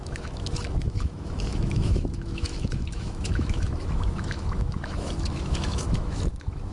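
Wind buffeting the microphone with a steady low rumble, over scattered small clicks and crunches of gravel underfoot.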